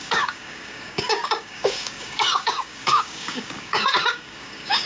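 A woman coughing and letting out short, pained vocal cries with her mouth full, about six in a row, as she reacts to the burning heat of heavily chilli-coated seafood.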